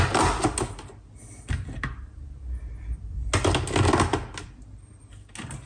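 Clear plastic food-dehydrator trays being stacked and clicked into one another: clusters of clattering plastic clicks, about four of them, with short pauses between.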